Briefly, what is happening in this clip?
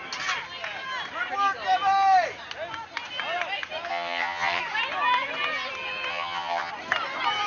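Distant shouts and calls of voices across a soccer field, players and spectators calling out.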